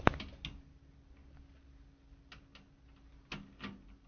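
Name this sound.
screwdriver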